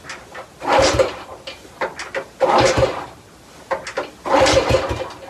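Honda CT90's single-cylinder four-stroke engine kick-started three times, about two seconds apart: each kick clatters and turns the engine over briefly, but it does not catch. The tank holds barely any fuel, which the owner doubts is enough to fill the carburettor bowl.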